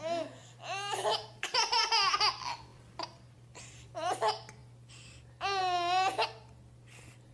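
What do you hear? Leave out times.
A baby laughing and babbling in short repeated bursts, some rising and falling into high squeals, over a faint steady low hum.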